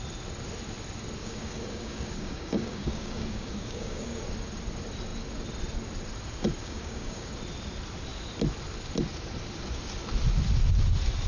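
Insects trilling in a steady, thin, high-pitched drone, with a few sharp single clicks or snaps spaced seconds apart. Over the last second and a half a low, uneven rustling rumble starts up and grows louder.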